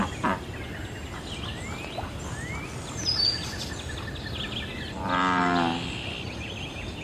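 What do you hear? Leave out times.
American bullfrog calling.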